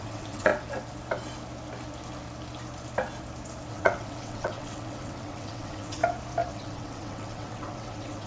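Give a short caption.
Kitchen knife chopping green onions on a wooden cutting board.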